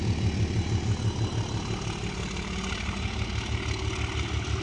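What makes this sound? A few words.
diesel locomotive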